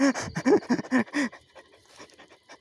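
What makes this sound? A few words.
breathing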